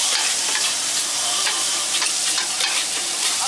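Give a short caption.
Meat patties sizzling on a hot flat-top griddle in a steady loud hiss, with a metal spatula scraping and tapping the plate in frequent short clicks and scrapes.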